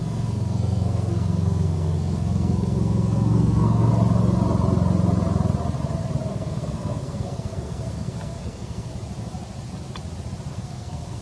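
A motor vehicle's engine passing by: a low drone that grows louder, is loudest about three and a half to five and a half seconds in, then fades away.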